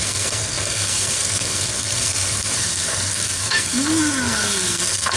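Ginger, garlic, onion and dried chilies sizzling in hot oil in a stainless steel pan while being stirred with a wooden spatula, which knocks against the pan twice in the second half.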